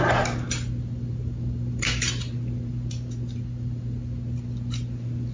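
Scissors snipping the tag ends of braided and fluorocarbon fishing line at a fresh knot: a short burst of noise at the very start, a snip about one and a half seconds in, then a few faint clicks of the blades. A steady low hum lies underneath.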